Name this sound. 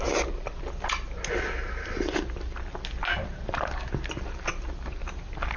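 eating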